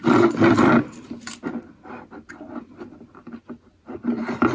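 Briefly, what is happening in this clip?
Handling noise from guitar pots, a capacitor and wire being positioned and soldered on a fibreboard work surface: irregular taps, clicks and scrapes in several short bursts, with quiet gaps between.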